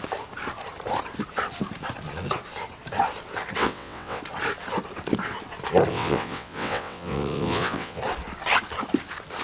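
Two dogs, a golden retriever and a German shepherd, play-fighting: short, irregular growls and snarls mixed with the scuffle of their paws.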